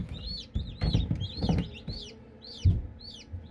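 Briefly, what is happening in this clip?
Newly hatched chicks peeping steadily.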